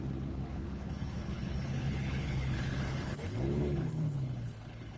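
A car engine idling with a steady low hum, then blipped once about three and a half seconds in, its pitch rising and falling back over about a second.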